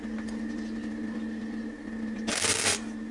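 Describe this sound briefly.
MIG welder arc crackling in two short welds on tube.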